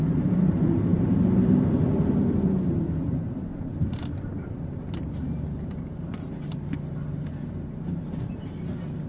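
Mitsubishi Fuso Aero Star (PKG-MP35UP) city bus diesel engine heard from inside the cabin. It pulls with a whine that rises and then falls in pitch over the first three seconds, then eases to a steadier, quieter drone with a few short rattles and a knock about four seconds in.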